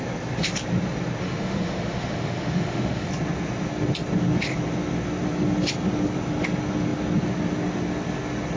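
Chicken gizzard opening machine running with a steady hum, a few short clicks sounding over it.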